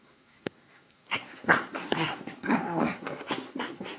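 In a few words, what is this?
dog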